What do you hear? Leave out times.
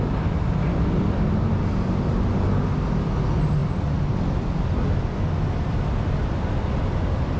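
Busy street traffic: a steady low rumble of passing jeepneys, buses and cars.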